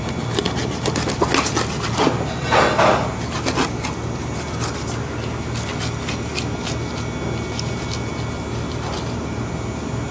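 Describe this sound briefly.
A mullet being scaled with a hand scaler.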